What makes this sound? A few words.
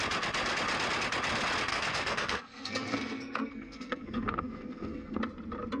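anti-aircraft gun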